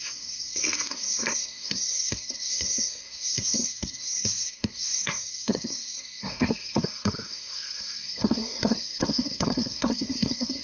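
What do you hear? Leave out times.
Garlic cloves being pounded and crushed with a hand-held stone on a flat grinding stone.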